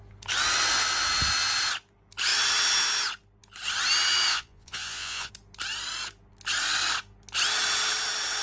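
Milwaukee cordless power tool running with no load in about eight short trigger pulls. Each time the motor whine rises quickly and holds, settling at a different speed as the variable-speed trigger is squeezed.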